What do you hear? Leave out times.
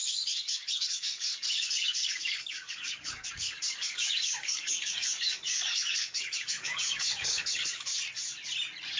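Many small birds chirping and chattering together in a dense, continuous chorus.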